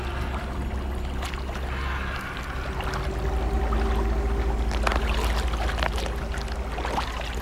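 Water sloshing and lapping against rocks as a swimming green iguana reaches a rocky shore, with scattered small splashes over a low steady rumble.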